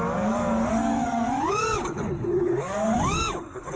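Motors and propellers of a 5-inch FPV racing quadcopter (T-Motor F60 Pro IV 1750kv brushless motors on 6S with three-blade props) whining and changing pitch with the throttle: two sharp punches up in pitch, about two seconds in and again a second later, then a brief dip in level near the end as the throttle is cut.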